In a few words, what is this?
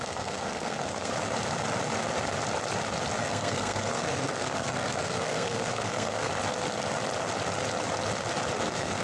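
rain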